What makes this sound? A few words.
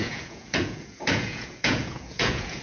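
footsteps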